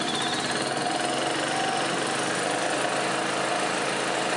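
1994 Club Car DS golf cart's single-cylinder four-stroke gas engine running steadily just after starting. The new starter generator now cranks it fast enough to fire, which cures the no-start.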